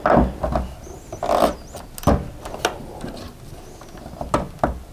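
Plastic wiring plugs being handled and pushed back into place inside a tumble dryer: scattered small clicks and rubs of plastic on plastic, with a few sharper clicks, the loudest a little over two seconds in.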